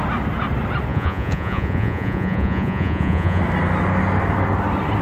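A low, steady engine hum that grows stronger about halfway through, over a continuous outdoor wash of wind-like noise.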